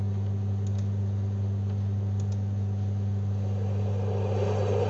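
A steady low hum, with two or three faint clicks, in a pause between chanted lines.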